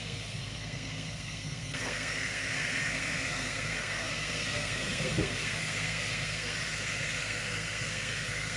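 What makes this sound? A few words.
steam locomotive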